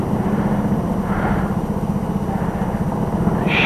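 Go-kart engine idling with the kart at a standstill: a steady low hum under the indoor track's background noise.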